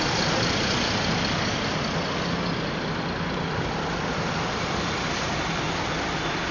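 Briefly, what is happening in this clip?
Road traffic at a closed level crossing: a car drives up and stops, and the waiting engines idle with a steady low hum.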